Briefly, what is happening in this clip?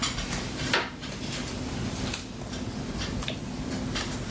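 Handling sounds from a stainless steel mixing bowl with a wooden spoon in it: scattered light knocks and scrapes.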